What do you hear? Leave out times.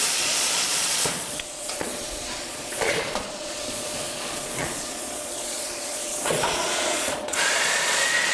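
Handheld plasma cutter cutting a rolled thin-gauge steel tube: a loud, steady hiss of air and arc with a high whine that rises slightly in pitch.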